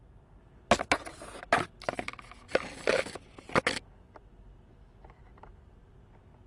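Bare tree branches and twigs scraping and crackling against the camera as it is pushed through them, with sharp snaps among the scraping. The loud burst starts about half a second in and stops abruptly about three seconds later.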